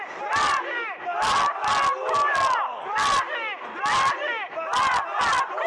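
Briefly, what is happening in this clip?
A crowd of protesters shouting angrily at a police line, many voices at once, with a man shouting through a megaphone.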